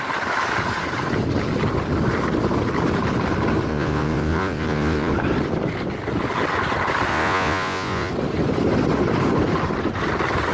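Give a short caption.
Wind rushing over the microphone and skis hissing over groomed snow during a downhill ski run.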